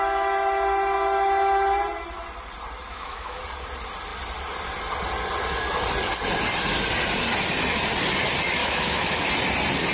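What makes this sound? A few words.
train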